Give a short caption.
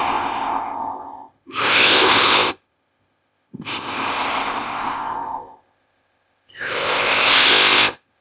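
A man doing deep belly-breathing exercises, loud breaths with pauses between them: short, sharp breaths alternate with longer ones that fade away, about five of each. These are slow, deep breaths that fill the belly, used to wake up atrophied core muscles after a spinal cord injury.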